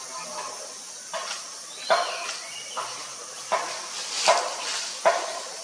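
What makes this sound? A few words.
footsteps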